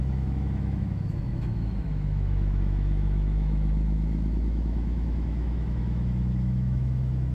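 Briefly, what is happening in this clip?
Semi truck's diesel engine pulling through town at low speed.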